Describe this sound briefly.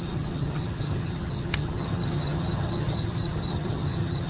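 Crickets chirping at night: a steady, high-pitched chorus of rapid, evenly pulsed chirps, with a low steady hum underneath.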